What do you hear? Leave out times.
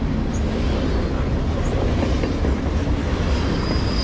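Double-stack container freight train rolling past at close range: a steady rumble of steel wheels on rail with continuous clickety-clack over the rail joints.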